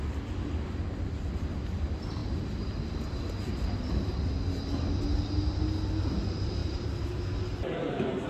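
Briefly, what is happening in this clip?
Steady low rumble of city traffic.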